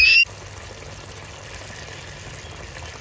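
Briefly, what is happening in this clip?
A child's short rising squeal.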